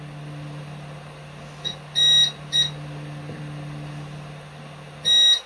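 Geeetech Alkaid resin 3D printer homing its print head: the Z-axis stepper motor hums steadily while the head travels, and the printer beeps, one long and one short beep about two seconds in, then another pair near the end, just as the motor hum stops when the head reaches home.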